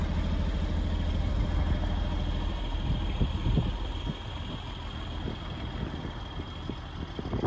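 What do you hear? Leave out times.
Cummins ISM turbo-diesel straight-six of a Western Star crane truck idling steadily.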